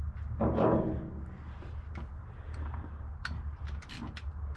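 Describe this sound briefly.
Scattered light metal clicks and clinks of hand tools as a new spark plug is threaded and snugged into the engine's cylinder head, over a steady low hum.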